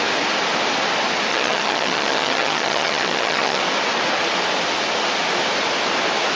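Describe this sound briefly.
The Eisbach river's standing wave: fast water pouring over a ledge and breaking into white water, a loud steady rush that never lets up.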